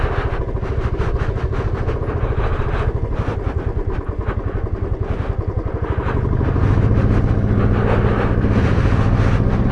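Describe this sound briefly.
Motorcycle engine running under the rider, mixed with rough road noise as the bike rides slowly over a broken, muddy dirt track.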